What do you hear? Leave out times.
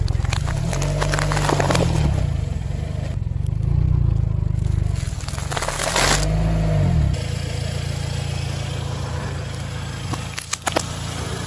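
Car tyre rolling onto and crushing items on asphalt: several bursts of crackling and crunching as cartons, food and plastic give way. Beneath them runs the car's low engine rumble.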